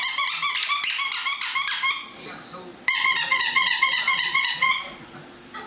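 A small pet's high-pitched, rapidly pulsing squeaky whine, heard in two runs of about two seconds each, the second starting about two and a half seconds in.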